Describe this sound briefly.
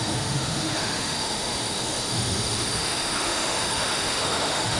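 Small electric RC helicopter's motor and rotors spooling up.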